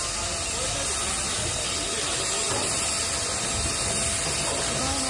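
Full-size steam locomotive hissing steadily as steam escapes from it.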